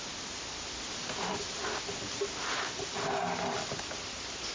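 Wooden radio cabinet scraping and rubbing on the workbench in three short bouts as it is shifted to slide the chassis out. Under it is a steady rushing hiss of wind coming through an open door.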